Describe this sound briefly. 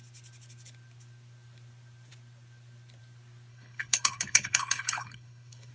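A steady low hum.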